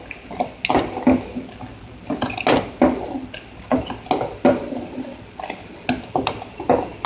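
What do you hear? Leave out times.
A spoon stirring hot chocolate in an aluminum pot.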